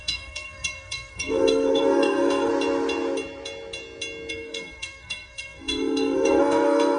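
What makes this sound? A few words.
steam whistle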